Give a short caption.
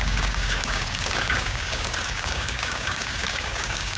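Rain falling on a tent, heard from inside: a faint, steady hiss of drops with many small separate ticks.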